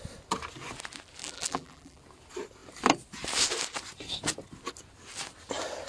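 Irregular clicks, taps and rustles of hose-kit parts and clamps being handled by hand, with one sharper click a little over two and a half seconds in.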